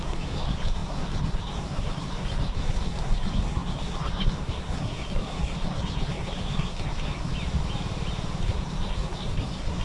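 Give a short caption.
Jungle ambience: a low steady rumble under scattered short bird chirps.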